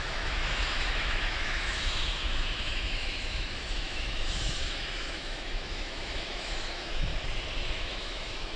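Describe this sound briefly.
Steady rushing hiss of a Starship prototype venting propellant on its launch pad during propellant loading, swelling and easing in patches, with a low rumble underneath.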